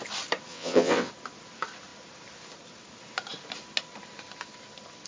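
Scissors cutting into a cardboard toilet-paper tube: a few faint, scattered snips and clicks with light cardboard rustling.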